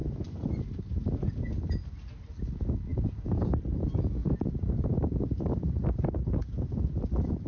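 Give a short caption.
Wind buffeting a phone's microphone: a loud, irregular low rumble with rapid flutters.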